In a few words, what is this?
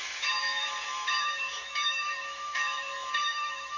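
steam locomotive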